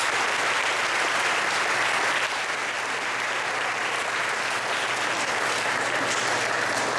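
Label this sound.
audience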